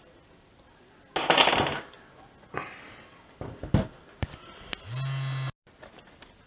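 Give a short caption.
Handling noises from a car radio head unit and its wiring connectors: scattered clicks, taps and light metallic rattles.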